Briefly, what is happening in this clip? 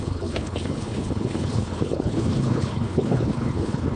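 Motorcycle engine running as the bike rides a rough dirt track, with the rumble and small knocks of the ride.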